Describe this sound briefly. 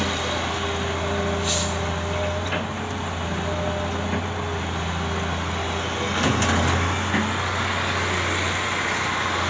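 Heavy diesel engines of a dump truck and a wheeled excavator running steadily at a loading site, with three short hisses of air.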